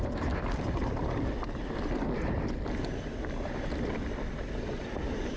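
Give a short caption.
Wind rushing over the microphone of a camera riding on a mountain bike, with the knobby tyres rumbling over a dry dirt singletrack and the bike rattling over bumps and roots throughout.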